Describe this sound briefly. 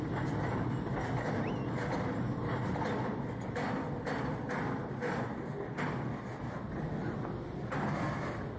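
CSX freight train's container cars rolling past at close range: a steady rumble of steel wheels on rail.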